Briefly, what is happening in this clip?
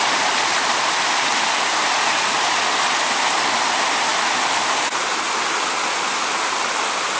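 Fast-flowing river running over rocks: a steady rush of water, its level shifting slightly a few times.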